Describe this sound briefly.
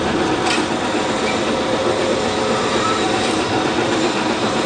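QMJ4-30 mobile concrete block machine running.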